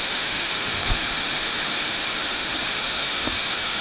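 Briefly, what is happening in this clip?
Waterfall and river rapids rushing steadily, white water pouring over rock ledges.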